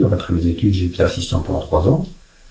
Court-St.-Étienne, Belgique - Papaloup
Interview of "Papaloup", a drawer for very young children (1-3 years). He explains why he began to draw and why he went to be baby keeper.